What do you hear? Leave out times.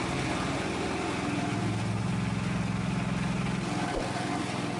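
Forage chopper driven by a 6.5 hp petrol engine, running steadily under load while dry corn stalks and straw are fed in and chopped.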